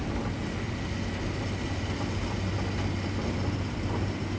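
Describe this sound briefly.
Heavy goods truck's diesel engine and road noise droning steadily inside the cab.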